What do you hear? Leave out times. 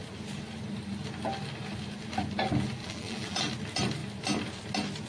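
Food frying in a pan while it is stirred, over a steady low hum.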